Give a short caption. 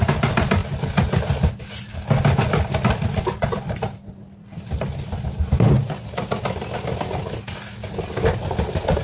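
Kitchen handling noises: packaging rustling and utensils tapping and scraping.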